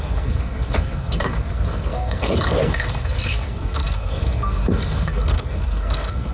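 A single sharp knock about four and a half seconds in, over a steady low rumble and a few faint scattered ticks.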